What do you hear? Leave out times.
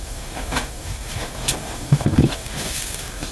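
Clear acrylic stamp block with photopolymer stamps pressed down repeatedly onto cardstock over a stamping mat.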